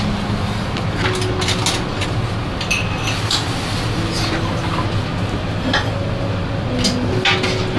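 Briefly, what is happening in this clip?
Dishes and cutlery clinking at irregular intervals in a restaurant.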